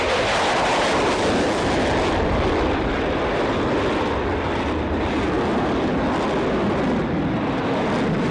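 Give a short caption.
Lockheed Martin F-22 Raptor's twin afterburning turbofans at full power on take-off and climb-out.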